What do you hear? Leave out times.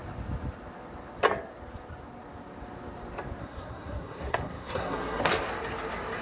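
Truck-mounted borewell drilling rig running, its engine and compressor droning steadily, with frequent irregular sharp knocks and clanks from the drill rods and drill head. There are spells of hissing air.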